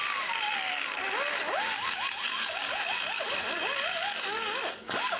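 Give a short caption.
Die grinder with a cutter running at very slow speed, grinding the aluminum valve guide boss inside an LT-1 cylinder head port.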